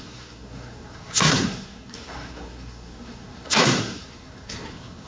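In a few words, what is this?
staple gun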